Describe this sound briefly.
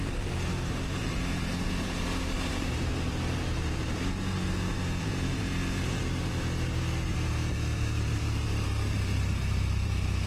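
KTM 1290 Super Adventure S V-twin engine running under way on the move, heard from the rider's seat.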